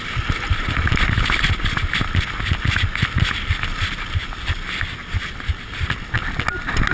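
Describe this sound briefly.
Mountain bike being ridden over a gravel and dirt trail: a steady noise of tyres on loose ground and the bike rattling, with wind on the microphone.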